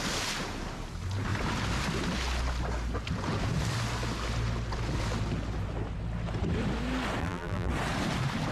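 Boat underway at sea: water rushing and splashing along the hull and wind buffeting the microphone, over a steady low engine hum that sets in about a second in. The rush swells at the start and again near the end.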